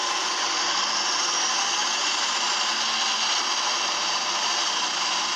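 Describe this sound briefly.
Engine and drivetrain noise inside a single-deck bus on the move: a steady, rough running noise with a faint high whine that rises and falls.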